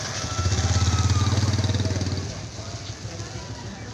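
A motorcycle engine passing close by. It grows loud about half a second in, peaks, and fades after about two and a half seconds.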